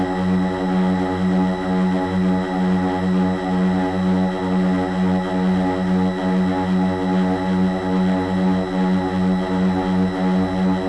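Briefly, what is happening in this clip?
Brushless motors (Multistar 2212 920kv) spinning 10x4.5 props on a 450-size quadcopter, heard from a camera mounted on its frame: a loud, steady hum of nearly constant pitch with a slight waver as it holds position in the air.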